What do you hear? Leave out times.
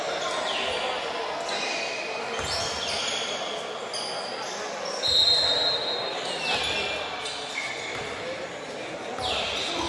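Basketball game in a large, echoing gym.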